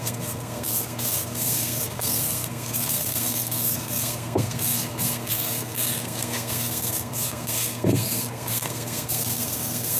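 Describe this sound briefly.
Gloved fingers rubbing over a glazed stoneware plate, smoothing a waterslide decal flat to push out water and air bubbles: a run of soft strokes over a steady low hum.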